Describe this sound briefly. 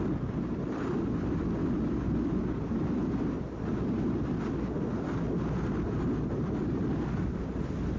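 Wind buffeting the microphone on the deck of a moving ferry at sea: a steady, loud, low rushing that wavers slightly, with no break.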